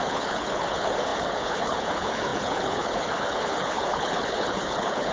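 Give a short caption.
Shallow rocky creek rippling over stones and small riffles: a steady, even rush of running water.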